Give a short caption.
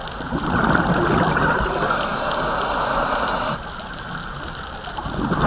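Scuba diver breathing through a regulator underwater: a short hissing inhale.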